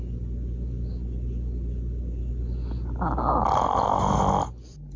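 French bulldog snoring in its sleep: one long, loud snore starting about three seconds in, over a steady low hum.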